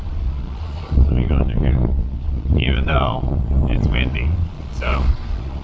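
Strong wind buffeting the camera's microphone: a loud, uneven low rumble, with short bits of a man's speech in between.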